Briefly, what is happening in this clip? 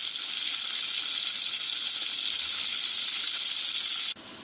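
Whole green chilies sizzling in hot oil in a pan.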